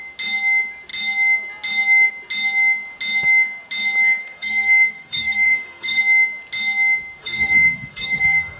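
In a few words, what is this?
level crossing bell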